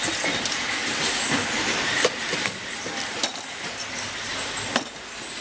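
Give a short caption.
Steady din of a hinge-assembly workshop, with irregular sharp metal clicks and knocks from the presses and the metal hinge parts.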